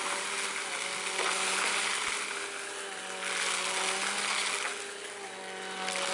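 Bissell compact upright vacuum running with a steady motor hum, crunching and rattling as it sucks up a pile of dry, crunchy debris and lint from carpet. The suction rush swells and eases as it is pushed in and pulled back, with sharp cracks of debris hitting the bin.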